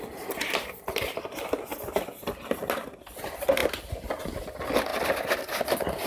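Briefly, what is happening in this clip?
Cardboard retail box and its inner packaging tray being handled and opened: scattered light clicks, taps and rustling scrapes.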